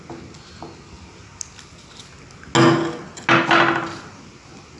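Two sharp clinks of glass on glass, under a second apart, each ringing briefly as it dies away: a small glass bowl knocking against the glass tabletop or another glass bowl. A few faint taps come before them.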